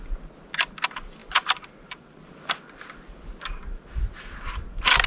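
An m/39 bolt-action rifle being loaded and its bolt worked. There is a run of sharp metallic clicks and clacks, with the loudest pair near the end as the bolt is cycled to feed a round.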